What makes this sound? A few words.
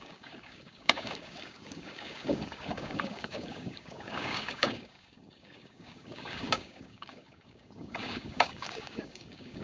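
fish splashing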